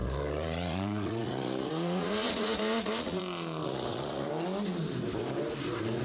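Sports car engine being driven hard, revving up and easing off over and over, its pitch rising and falling about every two seconds as the car circles.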